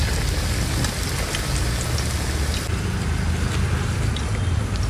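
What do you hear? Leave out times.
Onion fritters deep-frying in hot coconut oil: a steady sizzle with scattered small crackles.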